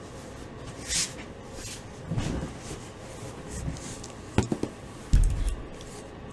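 Small handling sounds on a tabletop: scattered light clicks and taps, a brief swish a little under a second in, and a soft thump about five seconds in as a hand reaches onto the mat.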